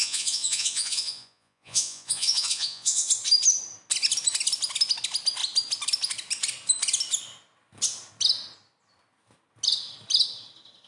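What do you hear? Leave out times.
Male Van Hasselt's sunbird (kolibri ninja) giving its besetan, a high-pitched twittering call.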